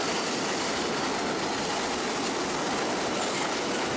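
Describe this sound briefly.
R62A New York City subway train running into the station past the platform: a steady rumble of steel wheels on rail, with clatter over the track, easing a little as it slows for its stop.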